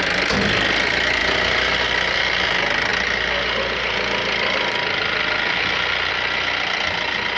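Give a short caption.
Car engine idling steadily.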